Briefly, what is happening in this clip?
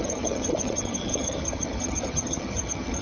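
Week-old blue tit nestlings begging in the nest box.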